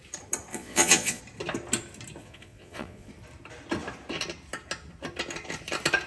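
Irregular metallic clicks and ticks as a brass fitting is turned and seated by hand in the end of a chrome tank, with sharper clacks about a second in and again near the end.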